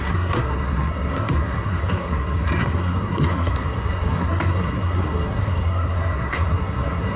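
Thin steel pipes clinking and knocking against each other as they are handled and fitted together for a joint: about seven sharp metallic taps, spread irregularly over a steady low rumble.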